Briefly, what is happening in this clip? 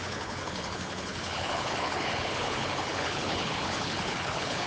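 Rivet hammer generator running: a dense, steady mechanical noise over a low engine hum.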